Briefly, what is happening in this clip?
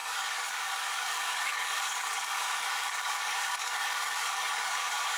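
Fast-forwarded forge work at the anvil: hammer blows and tong handling of a hot steel strip, sped up so they run together into a continuous thin, dense clatter with no low end.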